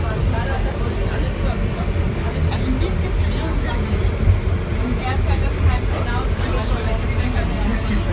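Inclined lift cabin climbing the ski-jump hill, with a steady low rumble of its running, and people talking indistinctly in the cabin.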